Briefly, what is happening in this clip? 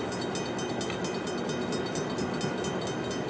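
Locomotive-hauled passenger train rolling past with a steady rumble of engine and wheels.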